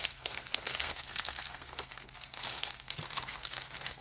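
Small plastic bags of diamond-painting drills crinkling as they are handled, a steady stream of sharp little crackles.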